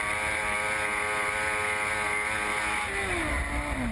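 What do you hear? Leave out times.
BMW S1000RR superstock racer's inline-four engine running hard at high revs, close to the machine; its pitch climbs and drops with throttle and gear changes.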